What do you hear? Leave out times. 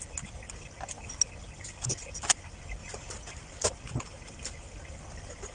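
Light, irregular clicks and clinks of aluminium scales knocking against each other as they are handled and fitted together by hand.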